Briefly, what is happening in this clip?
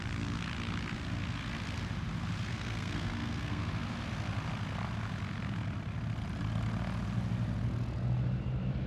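Light-aircraft piston engines running at taxi with propellers turning. First comes the Piper L-4 Grasshopper's Continental A-65 flat-four.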